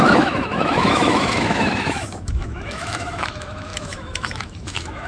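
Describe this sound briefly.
Absima Sherpa RC crawler's electric motor and drivetrain whining, rising and falling in pitch with the throttle.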